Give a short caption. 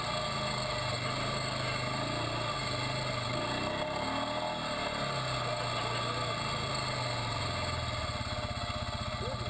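ATV engine running steadily while the quad is ridden along a dirt trail.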